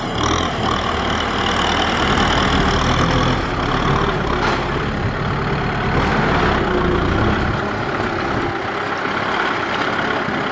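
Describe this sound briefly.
Kubota M6040SU tractor's diesel engine running as it drives.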